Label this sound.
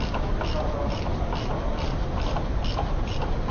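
ratchet wrench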